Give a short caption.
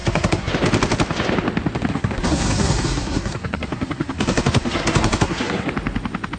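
Automatic gunfire in several long, rapid bursts over a low steady rumble, as in a battle scene from a war film.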